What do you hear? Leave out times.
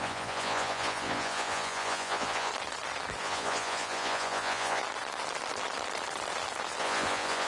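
Steady rain falling on the surface of a lake, an even hiss made of many small drop hits.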